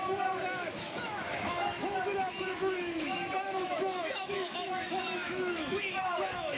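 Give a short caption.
Excited play-by-play commentary from a sports live stream, with crowd noise behind it, as the winning score goes in.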